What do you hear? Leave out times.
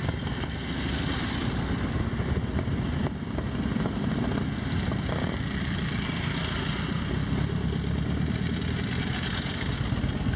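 Motorcycle engines running close by as motorcycles ride in one after another.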